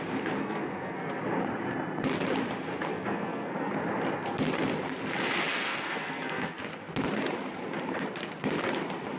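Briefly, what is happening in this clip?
Many fireworks going off at once.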